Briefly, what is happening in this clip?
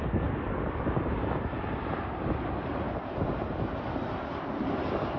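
Jet airliner passing low.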